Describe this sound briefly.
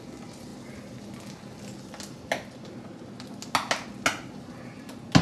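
A metal spatula scraping and clinking against a cast iron skillet as an egg is flipped, with the heavy pan knocking against a glass-top electric stove. It comes as scattered sharp clicks and knocks.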